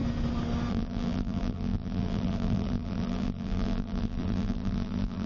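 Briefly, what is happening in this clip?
Sport motorcycle engine running at a steady highway cruise, its note holding nearly level with small rises and dips in pitch, under a constant rush of wind noise.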